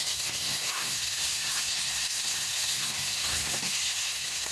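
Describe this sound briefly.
Shrimp deep-frying in hot oil in a wok, a steady sizzle, with a few light clicks of a metal ladle stirring in the pan.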